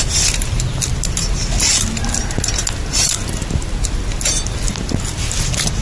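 Raw pork being cut against a boti, an upright curved iron blade fixed at floor level: faint, irregular clicks and scrapes as the meat is pressed and drawn across the edge.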